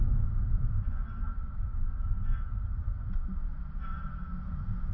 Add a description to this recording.
very windy day. contact mics on water ski tower support wires